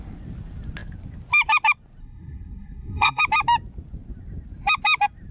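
Goose honking in three quick bursts about a second and a half apart, each a run of three or four short, loud, alike honks.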